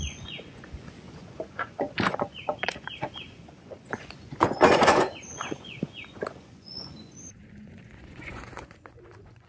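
A songbird repeating a short phrase of four quick falling notes about every two and a half seconds, over knocks and clatter from footsteps and a garden cart pulled over dirt and gravel; the loudest rattle comes about four and a half seconds in.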